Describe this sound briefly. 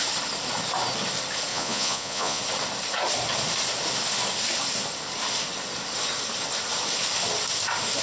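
Dry hay rustling in the feed troughs as cattle pull at it and feed, in short scattered rustles with a few light knocks.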